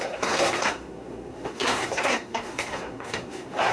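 Rummaging through papers and things on a workbench: a run of short rustling and handling noises, the loudest about two seconds in.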